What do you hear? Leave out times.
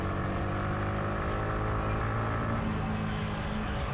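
Motorbike engine running under way.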